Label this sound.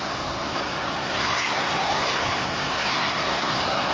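ocean waves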